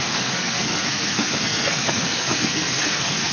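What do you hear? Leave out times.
A steady, even rushing hiss that does not change, with a few faint footsteps on the stone path.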